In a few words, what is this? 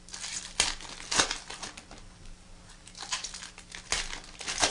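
card pack wrapper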